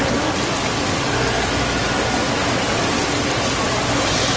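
Steady rush of seawater pouring into live seafood tanks, over a constant low hum.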